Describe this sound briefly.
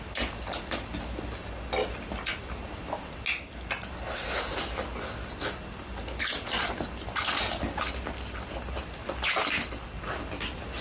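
Metal forks clicking and scraping irregularly as they twirl and lift instant noodles piled on a table, with noodles slurped in between.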